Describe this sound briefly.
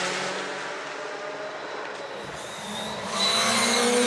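Turbocharged four-cylinder World Rally Cars, among them an M-Sport Ford Fiesta RS WRC, accelerating through tarmac rally corners, their engine pitch rising and dropping again and again with the gear changes as cars pass one after another.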